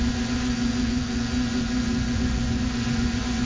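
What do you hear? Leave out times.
Electric motors and propellers of a radio-controlled FPV aircraft, recorded by its onboard camera: a steady, even-pitched hum with wind rumbling on the microphone.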